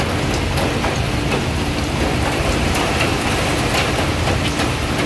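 Steady hurricane rain falling, with scattered sharp ticks of drops.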